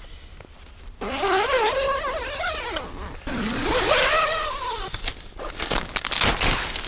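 Sheep bleating twice, each bleat a long wavering call, followed about five and a half seconds in by a quick run of sharp rasping clicks.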